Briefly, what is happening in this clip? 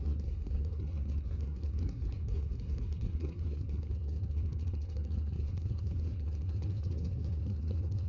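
Chevrolet C10 pickup's engine running under the hood at low speed with a steady low drone.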